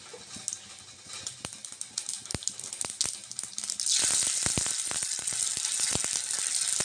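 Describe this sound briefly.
Cumin, mustard seeds and curry leaves crackling and spluttering in hot oil in a nonstick kadhai.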